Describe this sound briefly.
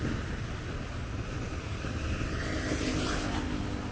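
Street traffic.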